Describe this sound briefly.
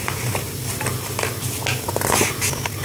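Paper being folded and creased by hand: soft crinkling and rustling with scattered crackles, over a faint steady low hum.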